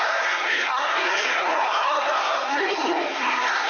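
A crowd of teenagers shouting and cheering all at once, many voices overlapping with no single voice clear.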